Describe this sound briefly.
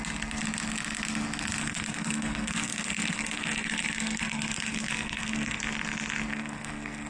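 Brother PocketJet PJ-622 direct thermal printer printing a sheet: its feed motor runs with a steady hum while the paper rustles through the rollers past the print head.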